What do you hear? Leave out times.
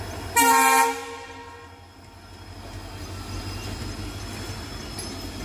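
WDP4D diesel-electric locomotive's two-stroke V16 engine running as it pulls away.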